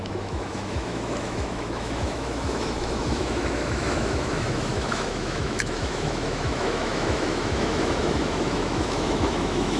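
Sea surf washing against a rocky shoreline in a steady rush, with wind buffeting the microphone. A single sharp click about five and a half seconds in.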